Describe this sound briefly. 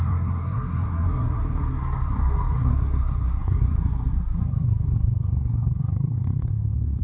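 2010 Ford Fusion's 2.5-litre inline-four exhaust note through a custom exhaust, heard at the tailpipes while driving.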